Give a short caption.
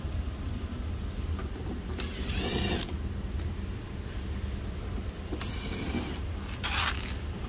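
Cordless drill/driver running in four short bursts with a high motor whine, driving the screws that hold a sheet-metal cover.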